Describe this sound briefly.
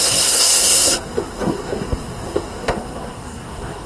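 A long exhaled sigh of frustration.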